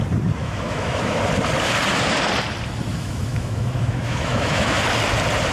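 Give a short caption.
Small sea waves breaking and washing up onto a sandy beach.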